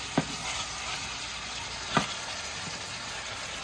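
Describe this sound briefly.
Turkey neck pieces sizzling as they sear in a pot, with sharp clicks and scrapes at irregular intervals from a slotted metal spatula stirring and turning them against the pot.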